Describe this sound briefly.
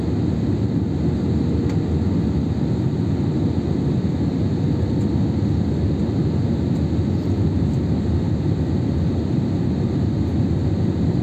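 Airliner cabin noise in flight: the steady rush of the jet engines and airflow, heard from a window seat, with a faint steady hum running under the low rumble.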